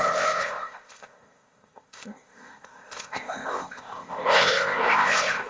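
African elephant bull trumpeting twice, two loud blasts each over a second long, the first just after the start and the second about four seconds in, as a threat display at the wild dogs.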